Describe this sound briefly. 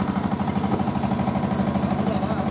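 An engine running steadily close by: a low, even throb with a fast regular pulse, under faint voices.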